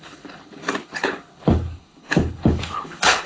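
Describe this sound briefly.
Small clicks and knocks of a screwdriver and wires at the battery terminals in the plastic case of an Altec Lansing iMT800 speaker dock.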